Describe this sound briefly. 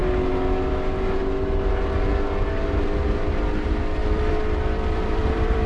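2017 BMW M240i's turbocharged 3.0-litre inline-six pulling hard through the gears.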